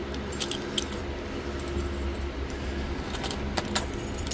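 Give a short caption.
Small metallic clicks and clinks of lock picks, tension wrench and padlocks being handled as one picked padlock is set aside and the tools go into the keyway of the next.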